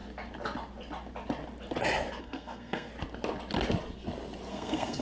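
Cardboard box of a keyboard being handled and opened by hand: rustling and scraping with scattered clicks and knocks, the two loudest about two seconds and nearly four seconds in.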